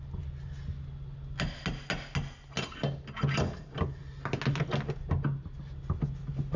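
Quick irregular runs of sharp metal knocks, starting about one and a half seconds in, as a stern-drive engine alignment tool is worked and tapped through the gimbal bearing toward the engine coupler, over a steady low hum. The tool is binding rather than sliding home, which the mechanic puts down to the engine sitting out of alignment.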